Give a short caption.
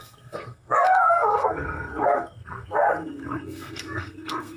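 Animal calls.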